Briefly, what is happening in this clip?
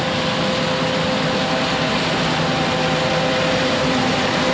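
A John Deere combine harvesting soybeans.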